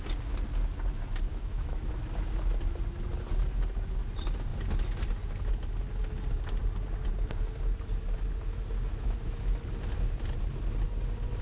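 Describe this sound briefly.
Reva G-Wiz electric car on the move, heard from inside the cabin: a loud low rumble of road and wind noise with frequent small knocks and rattles, and a faint whine from the electric drive that rises and falls in pitch as the speed changes.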